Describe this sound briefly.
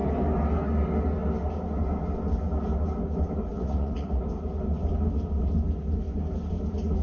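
High-pressure sewer jetter running, driving a Warthog rotating nozzle through the drain line to clear hair from the pipe. It starts suddenly and runs as a loud, steady rumble with a steady hum over it.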